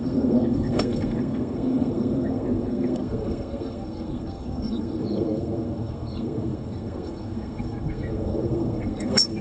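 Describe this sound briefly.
A fairway wood striking a golf ball.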